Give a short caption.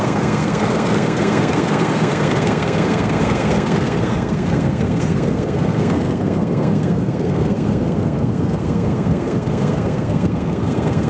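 Small motor boat's engine running steadily underway, a constant low drone with the rush of water and wind over it.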